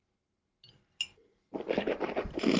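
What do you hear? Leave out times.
A wine taster sipping old port and slurping air through it in his mouth.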